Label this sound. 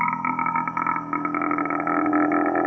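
drone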